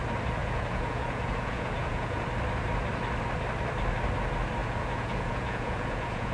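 Steady hum and hiss with a few faint unchanging tones, with no breaks or sudden events.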